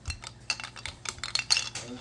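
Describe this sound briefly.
Hard plastic blocks clicking and clattering against the frame of a Fat Brain Innybin shape-sorter cube as it is lifted and tipped.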